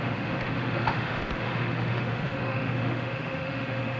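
Steady mechanical hum and hiss of a positive-pressure breathing machine running during a resuscitation attempt, with one faint click about a second in.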